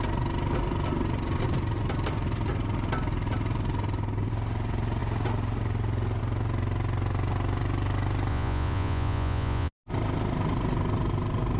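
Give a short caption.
Quad bike (ATV) engine running steadily.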